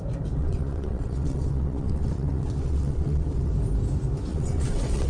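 Car driving on a road, heard from inside the cabin: a steady low engine and road rumble with light tyre hiss.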